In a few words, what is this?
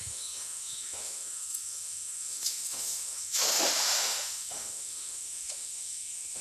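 cast net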